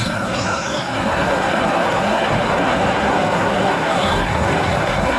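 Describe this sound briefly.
Class 156 diesel multiple unit pulling into the platform and slowing to a stand, its underfloor diesel engines running steadily.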